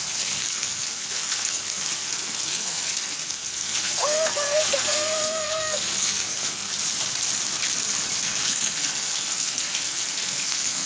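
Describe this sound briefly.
Heavy rain mixed with hail pelting paving: a steady hiss with many small hits throughout.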